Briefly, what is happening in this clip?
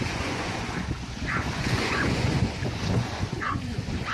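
Small sea waves lapping and washing up on a sandy beach, with wind buffeting the microphone.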